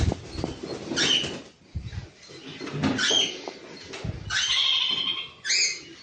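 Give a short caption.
Hand-reared young parrots begging while being fed formula from a syringe.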